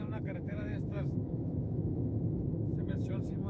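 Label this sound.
car interior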